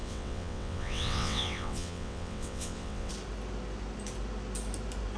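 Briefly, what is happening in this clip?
Small scattered clicks and taps of wires, a connector and a slim hand tool being handled at a workbench, over a steady low electrical hum.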